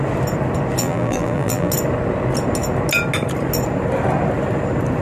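Metal cutlery clinking against a plate several times during a meal, the loudest a short ringing clink about three seconds in.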